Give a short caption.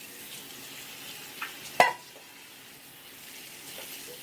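Water running and splashing in a stainless steel bowl as boiled clam meat is rinsed, with a few sharp knocks of the metal bowl.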